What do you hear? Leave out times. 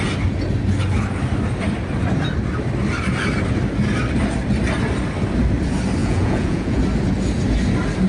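Freight train cars, boxcars and tank cars, rolling steadily past close by, their steel wheels running on the rails.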